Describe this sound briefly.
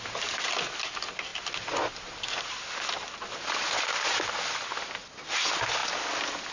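Rustling and crinkling of quilted, foil-backed window shades being handled and pressed into place on a van's windows, in irregular bursts with small clicks and knocks among them.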